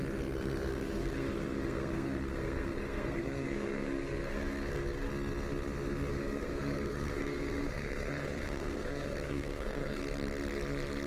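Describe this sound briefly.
Small-displacement motorcycle engine running steadily at cruising speed under the rider, with wind rushing past.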